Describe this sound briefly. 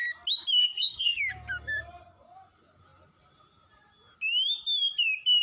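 Male Oriental magpie-robin singing two phrases of clear, gliding whistles with a quiet gap between them.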